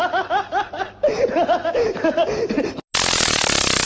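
Rapid high-pitched laughter, with a short break about a second in, stops about three seconds in. After a brief silence, a loud, steady burst of static hiss cuts in suddenly.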